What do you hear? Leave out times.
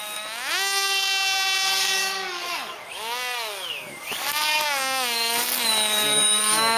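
Motor and propeller of a radio-controlled paramotor running with a steady whine.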